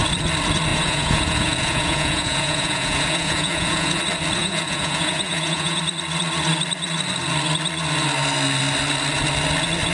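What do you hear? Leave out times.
Quadcopter's electric motors and propellers whirring steadily in flight, heard close up from a camera on the frame, with a rushing of prop wash over it. The pitch wavers a little up and down as the throttle changes.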